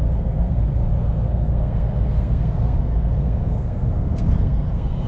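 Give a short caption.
Scania P410 truck's diesel engine running steadily, heard from inside the cab.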